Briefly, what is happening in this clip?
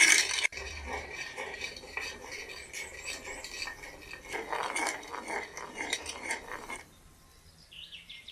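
A spoon stirring and scraping round the inside of a clay bowl in quick, rhythmic strokes, in two bouts with a pause between.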